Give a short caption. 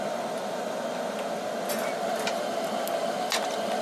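Steady background hiss and hum of a quiet room, broken by a handful of short, sharp clicks.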